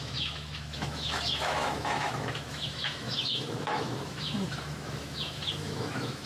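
Small birds chirping repeatedly, short high notes that fall in pitch, several a second, over a steady low hum; a single sharp click about three and a half seconds in.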